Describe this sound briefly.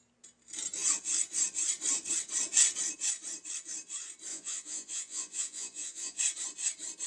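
Hand hacksaw cutting through a metal workpiece held in a lathe chuck, in quick, even back-and-forth strokes.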